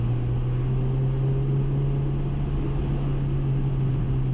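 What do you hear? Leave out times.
Car engine and road noise heard from inside the cabin while driving: a steady low hum that edges up slightly in pitch, over a constant rumble.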